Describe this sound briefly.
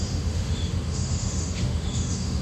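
Outdoor ambience of birds chirping and insects calling over a steady low rumble.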